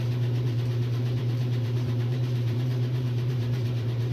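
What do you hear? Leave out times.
1962 RCA Whirlpool LJA70 washing machine running, with a steady, unbroken low motor hum.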